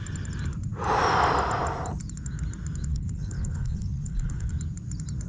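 A hooked tambaqui thrashing at the surface, giving a splash about a second long about a second in, over a steady low rumble of wind on the microphone.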